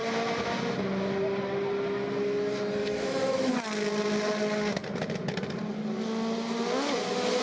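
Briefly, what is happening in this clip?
Rally cars at full attack on a tarmac stage. Their engines rev hard and rise in pitch through the gears, dropping back at each shift and under braking, again and again, with tyre squeal through the corners.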